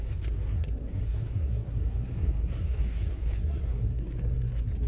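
Steady low rumble of a car's engine and road noise heard from inside the cabin, with a few faint clicks.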